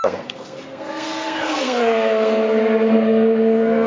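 A race car's engine growing louder as it approaches at speed, its note dropping in pitch as it passes about two seconds in, then holding steady.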